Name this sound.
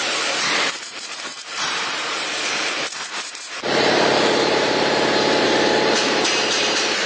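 welder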